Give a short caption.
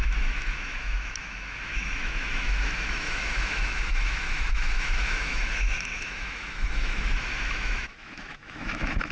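Wind rushing over a helmet-mounted action camera as a mountain bike descends a downhill trail at speed.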